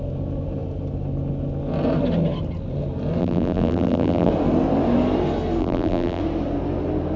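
Dodge Challenger Scat Pack's 6.4-litre HEMI V8 running at low speed, heard from inside the cabin as the car creeps forward; from about two seconds in the engine note rises and falls with the throttle and gets a little louder.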